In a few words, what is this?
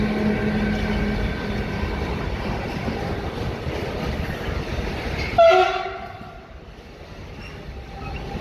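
freight train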